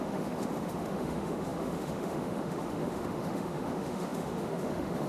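Steady rain falling, a dense even wash of water noise with faint scattered drop ticks.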